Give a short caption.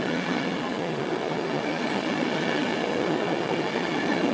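Class 390 Pendolino electric train passing along the platform.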